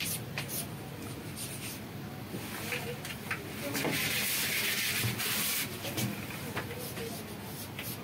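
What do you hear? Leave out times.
Chalk writing on a blackboard: faint taps and scratches as the chalk goes stroke by stroke.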